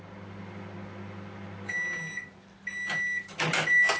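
Defy microwave oven running with a steady low hum, which stops a little over one and a half seconds in. Then three beeps mark the end of the heating cycle, with sharp clicks near the end as the door-release button is pressed.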